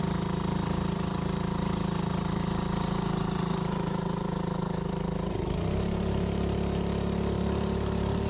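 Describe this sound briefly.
Small Honda four-stroke outboard motor running.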